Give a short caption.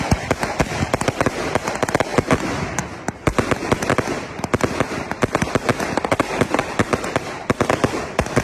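Consumer aerial fireworks bursting in a grand finale: many loud bangs in quick succession, each trailing an echo.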